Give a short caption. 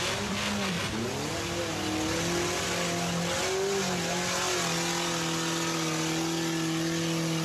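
Lifted pickup truck's engine labouring through deep mud, its revs rising and falling as the tyres churn.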